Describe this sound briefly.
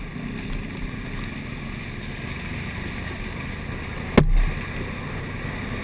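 BMW F800 GS parallel-twin engine running at low speed over a rough forest track, with wind noise on the microphone.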